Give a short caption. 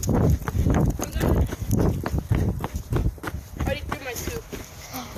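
Handling noise from a phone being carried and jostled: a low rumble with irregular knocks and clicks, some of them footsteps.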